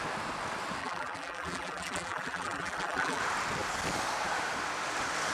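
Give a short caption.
Wind rushing over the microphone of a moving bicycle, mixed with road traffic noise.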